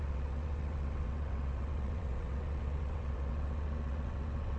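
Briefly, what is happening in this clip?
Steady low drone of a truck running, engine hum with road noise, unchanging throughout.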